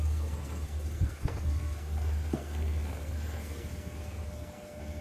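A stopped diesel train's engine idling with a steady low hum, with a few short knocks in the first half.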